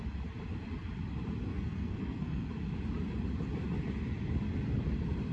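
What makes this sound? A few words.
freight train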